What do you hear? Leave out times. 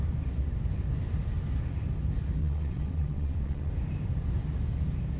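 Steady low rumble of a car ferry's engines and machinery, unchanging throughout.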